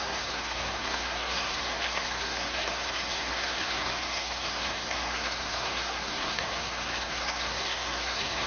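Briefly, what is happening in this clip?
Diced potatoes deep-frying in hot oil: a steady sizzle with scattered small crackles.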